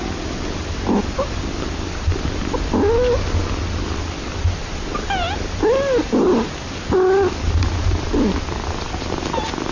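Six-day-old kittens giving a series of short squeaky mews while nursing, over the low steady purring of the mother cat.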